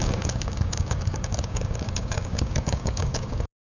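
Fast typing on a laptop keyboard: a quick, irregular run of key clicks that cuts off suddenly near the end.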